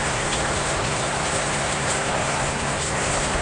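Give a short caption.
Heavy rain pouring steadily onto wet paving tiles and shrubs, a dense, even hiss of rain with pattering drops.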